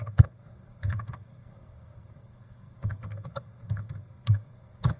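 Typing on a computer keyboard: several short bursts of keystrokes as a terminal command is entered.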